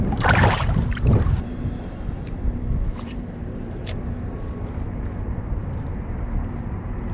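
Wind rumbling steadily on an action-camera microphone. Near the start there is a short splash of water as a bass is released from the hand, and two sharp clicks come a few seconds later.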